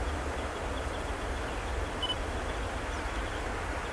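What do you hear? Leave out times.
Low, steady rumble of the diesel locomotives on an approaching grain train, still some way off.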